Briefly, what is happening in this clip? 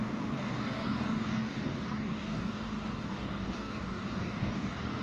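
Steady city-street hum: a low engine drone and traffic noise with no distinct events.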